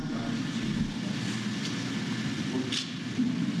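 A steady, fairly loud rumbling noise with no speech in it.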